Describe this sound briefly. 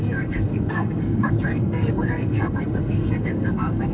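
Steady cabin noise inside a Boeing 737-700 in flight during descent: a loud, even rumble and rush from its CFM56 engines and the airflow past the fuselage.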